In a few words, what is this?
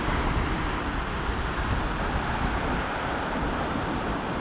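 wind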